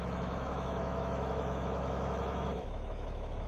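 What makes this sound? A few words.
tractor engine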